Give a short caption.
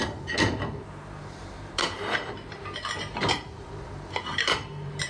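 Plates being loaded into a dishwasher's wire racks: scattered clinks and knocks as dishes are set in place.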